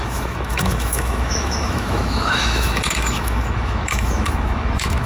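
A few isolated sharp metallic clicks from a bottom bracket tool and ratchet being handled on a bike's bottom bracket cup, over a steady low background rumble.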